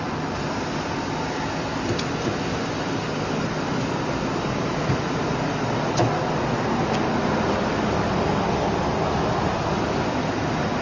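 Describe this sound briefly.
Steady car engine and road traffic noise on a city street, with a few faint sharp clicks.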